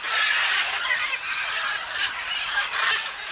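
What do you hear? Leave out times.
A flock of parrots and macaws calling all at once in a dense, unbroken chorus of overlapping calls.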